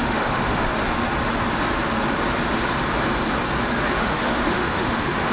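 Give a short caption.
Steady rushing jet-turbine noise from a parked Boeing 787 Dreamliner, with a thin high whine held over it.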